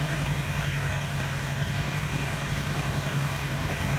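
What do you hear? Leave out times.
2013 Harley-Davidson XL1200X Forty-Eight's air-cooled V-twin engine idling steadily. It is running cleanly on an RSD air cleaner with no abnormal noises.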